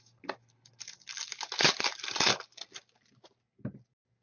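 Foil trading-card pack being torn open and its wrapper crinkled: a noisy tearing and crinkling that starts about a second in and lasts some two seconds, followed by a few light clicks and rustles of cards being handled.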